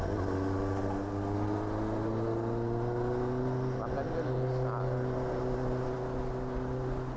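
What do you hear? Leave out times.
Kawasaki ZX-10R's inline-four engine under way at low speed in traffic, its pitch climbing as it pulls and dropping at each gear change, several times over.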